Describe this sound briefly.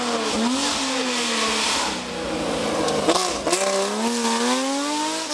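Air-cooled flat-six engine of an early Porsche 911 rally car at full race pace, its note climbing and dropping through several gear changes and lifts.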